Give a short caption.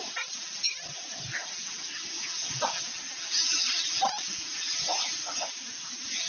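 Pork chunks sizzling in a hot metal wok, the sizzle starting suddenly as they are tipped in. A metal spatula scrapes and knocks against the pan as it stirs.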